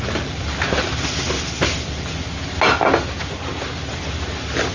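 Dishes clinking and knocking as serving dishes are set out, a few light knocks and a sharp double clatter about three seconds in. Underneath, a faint sizzle of cassava deep-frying in oil.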